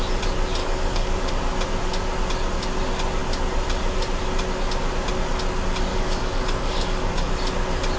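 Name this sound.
turn signal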